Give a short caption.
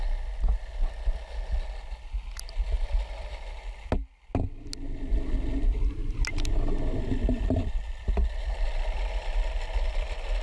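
Sea water sloshing and splashing around a camera's waterproof housing as it is dipped at and just below the surface, muffled, with a heavy low rumble and irregular sharp splashes and knocks as it breaks the waterline.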